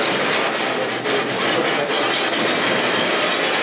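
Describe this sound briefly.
White Pass & Yukon narrow-gauge passenger car rolling along the track, its body and running gear creaking and rubbing, with a few faint clicks.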